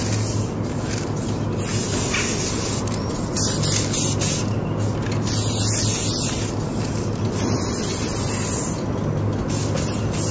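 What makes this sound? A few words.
spray paint can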